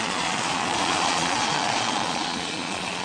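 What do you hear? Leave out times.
Several racing karts' small engines running hard as the pack laps the dirt oval.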